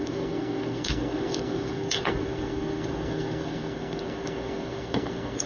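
Small sharp plastic clicks as the plastic retainer clip of an HP Compaq laptop keycap is pried off the back of the key with a precision screwdriver. There is one click about a second in, then two close together about two seconds in, with a few faint ticks later.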